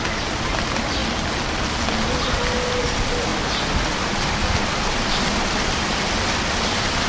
Rain, downtown Bucharest
Rain beginning to pour in the yard behind the apartment buildings
Bucharest, Romania, 14 June 2011, ~16:00